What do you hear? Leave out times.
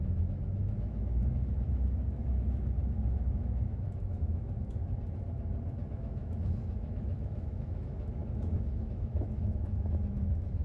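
Interior sound of an Alexander Dennis Enviro 400H hybrid double-decker bus on the move, heard from the upper deck: a steady low rumble that swells and eases with the driving, with scattered small rattles and clicks from the body.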